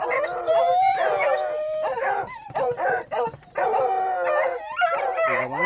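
A pack of hunting hounds howling and baying together, several wavering, gliding calls overlapping. They start abruptly.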